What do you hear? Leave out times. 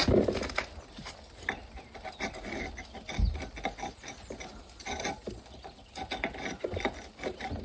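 Gloved hands fitting a broken stone rosette back onto a stone balustrade with quick-drying cement: small scrapes, taps and clicks of stone and glove.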